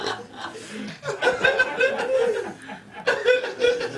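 Several people chuckling and laughing together, with a few spoken sounds mixed in.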